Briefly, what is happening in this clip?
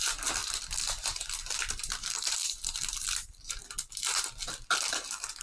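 Foil wrapper of a Panini Contenders Optic football card pack being torn open and crinkled by gloved hands.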